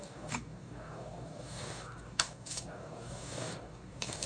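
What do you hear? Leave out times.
Paddle brush pulled through long straight wig hair in repeated, irregular strokes, with scraping and rustling, over a steady low hum.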